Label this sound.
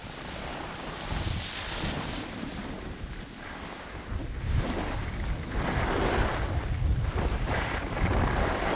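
skiing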